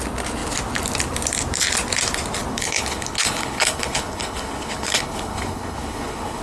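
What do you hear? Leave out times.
Small hook-and-loop (Velcro) fastener being peeled off a coiled barbecue thermometer probe cable and the wire handled, heard as faint irregular crackles and clicks.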